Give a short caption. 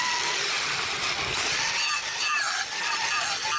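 Electric angle grinder running with an abrasive disc pressed against wood, sanding and shaping the rim of a wooden vase: a steady motor whine under a scratchy grinding noise.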